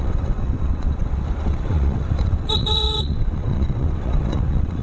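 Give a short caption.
Motorcycle riding along a road, with steady engine and wind rumble on the mounted microphone.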